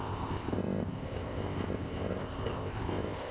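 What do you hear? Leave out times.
Several dirt bike and ATV engines running and revving up and down, their pitch rising and falling, heard from a camera mounted on a moving dirt bike, with wind rushing over the microphone.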